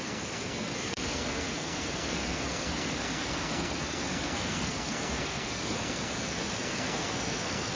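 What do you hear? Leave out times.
Steady rush of fast-flowing river water, an even wash of sound with no breaks.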